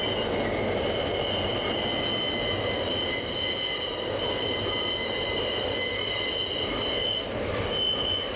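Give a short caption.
Container freight train rolling over a steel girder bridge.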